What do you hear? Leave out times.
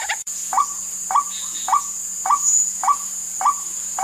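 White-breasted waterhen calls.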